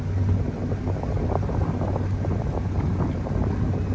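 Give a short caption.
Steady low hum of the boat's idling engines under strong wind buffeting the microphone.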